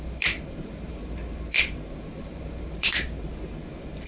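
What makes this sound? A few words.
click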